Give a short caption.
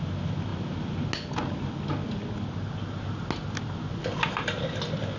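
Diagonal side cutters snipping through thin wiring-harness wires.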